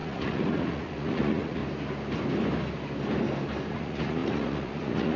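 Large square baler running on a test run of freshly serviced knotters, a steady mechanical drone with a rhythmic clatter about once a second.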